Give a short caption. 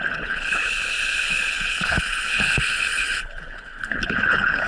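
Underwater sound through a GoPro housing: a scuba diver breathing through a regulator.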